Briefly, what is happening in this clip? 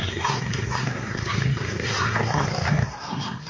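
Dogs growling in a scuffle, with a German shepherd and a black Labrador among them, tugging and lunging at each other. The growls are irregular, over a continuous low rumble.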